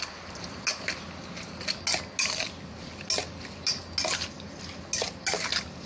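Metal spoon stirring a wet salad in a stainless steel mixing bowl, knocking and scraping against the bowl in irregular clinks, about two a second.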